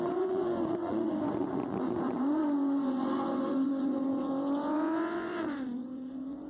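Turbocharged six-cylinder engine of an Audi A3 at full throttle, launching off the drag strip start line and accelerating away. The engine note climbs, dips briefly about two and a half seconds in, and drops sharply near the end as it shifts gear. It grows quieter as the car pulls away.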